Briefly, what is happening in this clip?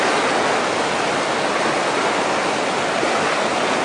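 Whitewater river rapids rushing: a loud, steady, unbroken sound of churning water.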